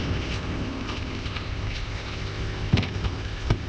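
Tata college bus engine running steadily at idle, heard from the doorway and inside the bus. A few short knocks near the end.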